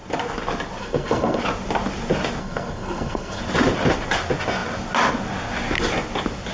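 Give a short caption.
Cardboard tablet box being handled by hand.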